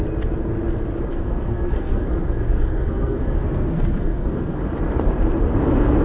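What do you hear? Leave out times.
Ninebot G30P electric kick scooter riding along a paved path: steady tyre rumble and wind on the microphone.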